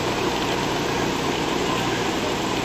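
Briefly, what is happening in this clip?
Bus engine idling at the stop, a steady hum under street noise.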